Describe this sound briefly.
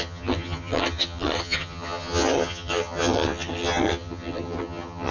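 Close-miked eating.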